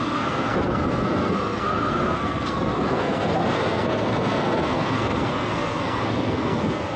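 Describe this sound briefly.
Motorcycle running steadily along a road, heard from the rider's seat: an even engine whine under a rushing noise of wind on the microphone that swells and fades several times.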